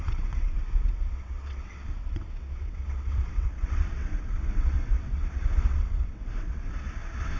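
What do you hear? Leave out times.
Wind rumbling over a body-worn action camera's microphone during a downhill ski run, with edges scraping over packed, chopped-up snow in surges that rise and fade with the turns.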